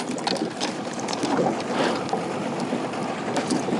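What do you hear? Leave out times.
Water splashing and sloshing around a kayak at sea.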